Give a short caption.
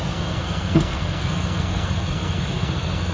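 Converted school bus driving slowly over a rough dirt road: a steady low engine and road rumble, with scattered sharp knocks and rattles as it goes over bumps.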